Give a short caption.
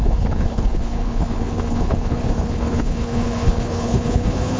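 Outboard motor running at speed, with heavy wind buffeting on the microphone and the wake rushing.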